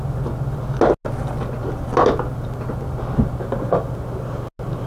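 A few short knocks as a camping lantern is handled and set down on a desk, the loudest about two seconds in, over a steady low hum.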